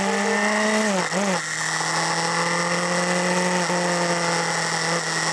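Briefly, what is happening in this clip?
A motorcycle engine accelerating.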